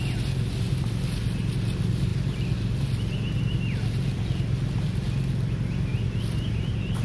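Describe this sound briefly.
A bird calling over and over in an open field.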